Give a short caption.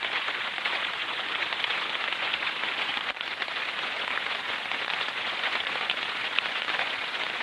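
Rain falling on a tent's flysheet, heard from inside the tent: a dense, even patter of many small drop hits.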